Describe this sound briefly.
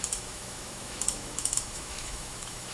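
About half a dozen faint, scattered clicks from a computer keyboard and mouse, over low steady room hiss.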